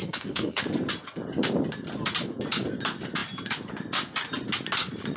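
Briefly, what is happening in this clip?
Pre-charged pneumatic air rifles firing along a benchrest firing line.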